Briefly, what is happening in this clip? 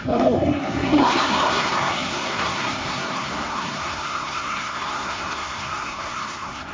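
Commercial Kohler Kingston wall-hung toilet flushing through its chrome flushometer valve. The loud rush of water starts suddenly.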